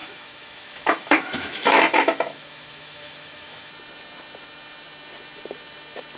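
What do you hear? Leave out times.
Small hard objects being handled and set down on a work surface.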